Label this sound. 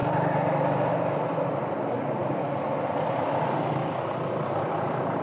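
motor vehicle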